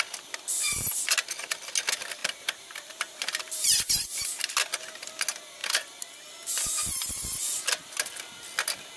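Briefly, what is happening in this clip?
Light scattered clicks and taps of a sheet-metal fender and hand tools being handled while the fender is lined up against the body, with a few short bursts of hiss.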